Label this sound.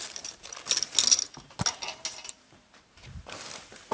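crinkling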